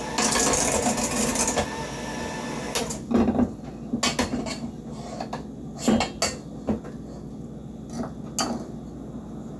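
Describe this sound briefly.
Electric hand mixer running in a stainless steel bowl, beating an egg into creamed butter and sugar, its beaters clattering against the metal.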